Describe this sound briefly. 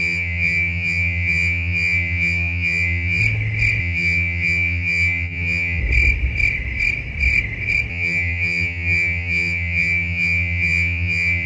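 Crickets chirping.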